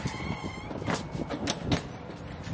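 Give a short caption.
A run of knocks and clacks with a low rumble as luggage is handled and carried out through a front door.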